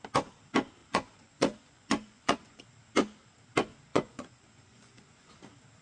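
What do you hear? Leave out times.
Machete chopping into fresh green bamboo poles.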